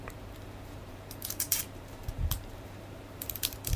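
Small plastic Ultimate Gohan action figure being turned and posed in the hands: three clusters of quick, sharp plastic clicks as its joints are moved, with a couple of dull low bumps.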